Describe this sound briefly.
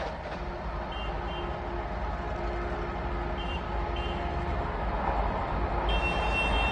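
Vande Bharat Express electric train set approaching with a steady rumble that grows slowly louder. Its high two-tone horn gives two pairs of short toots.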